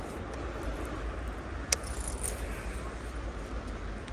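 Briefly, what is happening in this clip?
Steady outdoor background noise with a low rumble, broken by a few sharp clicks.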